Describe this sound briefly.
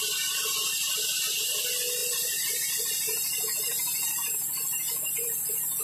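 Large sawmill band saw running, its blade cutting lengthwise through a mahogany plank with a loud, steady high hiss over a low motor hum.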